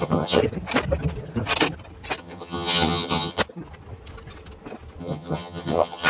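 Wrenches clinking and ticking on the steel flange bolts of a cast-iron circulator pump flange as they are tightened, in irregular sharp metallic clicks. About six seconds in, a sudden loud steady rushing noise starts and takes over.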